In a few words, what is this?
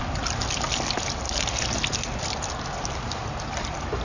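watering can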